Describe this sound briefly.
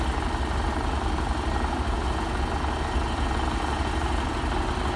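Class 150 Sprinter diesel multiple unit's underfloor diesel engines running steadily at low power.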